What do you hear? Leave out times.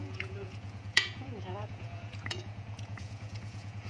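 A small engine idling nearby, a steady low hum with a fast, even pulse.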